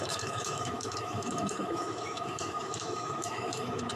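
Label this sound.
popcorn kernels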